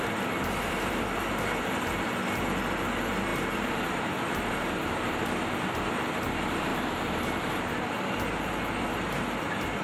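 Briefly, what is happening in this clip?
Steady, unbroken mechanical din of soap-milling machinery: roll mills and a bucket elevator conveying soap noodles, running continuously.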